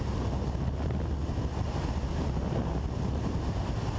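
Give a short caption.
Steady wind rush and engine drone from a Kawasaki ZZR1400 inline-four ridden at speed, with a faint, thin high whistle coming and going above it.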